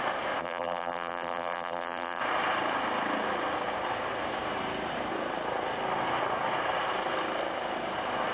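ADAC air-rescue helicopter running steadily as it hovers low, its rotor and turbine giving an even, continuous noise.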